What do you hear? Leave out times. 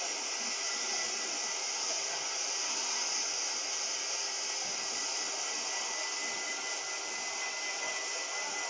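CNC oxy-fuel cutting torch cutting through steel plate: the cutting-oxygen jet makes a loud, steady hiss.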